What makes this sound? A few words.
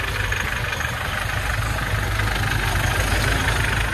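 truck engine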